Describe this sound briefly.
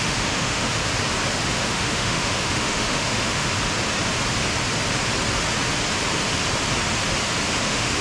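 Waterfall.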